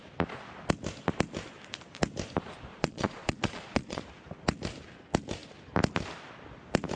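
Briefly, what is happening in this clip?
A 36-shot, 20 mm crossette firework battery (Jorge Eden) firing: an uneven, rapid run of launch thumps and sharp cracks as the coloured stars split.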